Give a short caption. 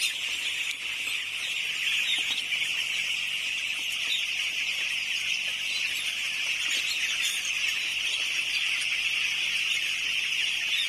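Dense, continuous peeping chorus from a large flock of 12-day-old broiler chicks.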